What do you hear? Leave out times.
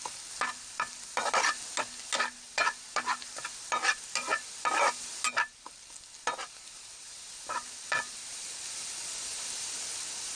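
Minced garlic frying in oil in a wok with a steady sizzle, while a metal spatula stirs it, clicking and scraping against the pan many times in quick, uneven strokes.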